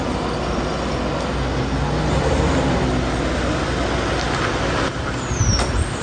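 Engine of a black first-generation Toyota RAV4 running steadily with a low rumble. A few light ticks and a short high chirp come near the end.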